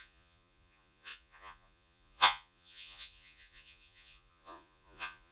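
Hands handling a plastic squeeze bottle of oil, with one sharp knock about two seconds in, then oiled hands rubbing together for a second or so. A few light knocks follow as the stainless steel mixing bowl is gripped and tipped on the stone counter.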